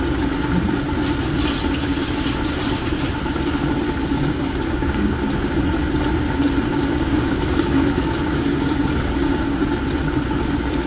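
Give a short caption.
Curry chicken simmering in a covered pot, bubbling and sizzling under a glass lid, with a steady low hum throughout.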